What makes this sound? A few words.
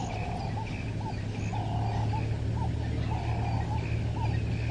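bird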